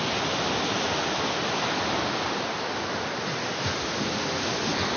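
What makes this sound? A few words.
ocean waves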